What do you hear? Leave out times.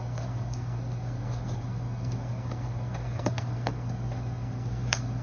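A few sharp clicks and taps from fingers handling and picking at a small cardboard headphone box to open it.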